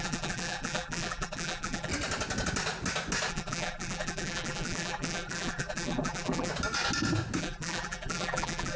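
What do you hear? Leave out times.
Many quick, irregular light taps and clicks from a junk-percussion group's sticks on found objects such as plastic barrels and metal bowls.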